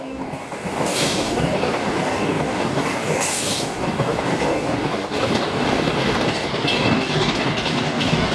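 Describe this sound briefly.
South Shore Line electric multiple-unit commuter train sounding its horn in four blasts.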